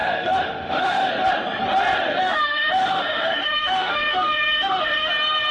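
A congregation of men shouting together in a rhythmic chant, about one shout a second, with raised fists. From about halfway through, the shouts thin out and a steady ringing tone carries on underneath.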